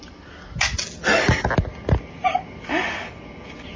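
Handling noise: a quick run of sharp knocks and clicks, about five in a second and a half, as the phone and the plastic blender cup and its freshly opened lid are moved about, with short rushing noises in between.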